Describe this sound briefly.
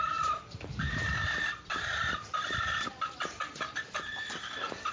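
Chickens clucking in a run of short calls, with footsteps tapping underneath.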